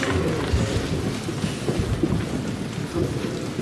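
Many people praying aloud at once: a low, overlapping murmur of voices with rumbling and small knocks, no single voice standing out.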